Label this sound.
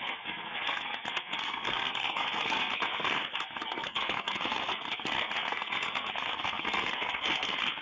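firecrackers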